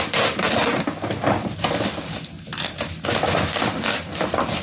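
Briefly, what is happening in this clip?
Plastic parcel wrapping crinkling and crackling as it is cut with scissors and pulled off the package, a steady run of many sharp crackles.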